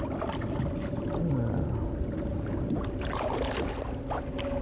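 Water sloshing around a small fishing boat, with a faint steady hum and scattered small knocks and clicks.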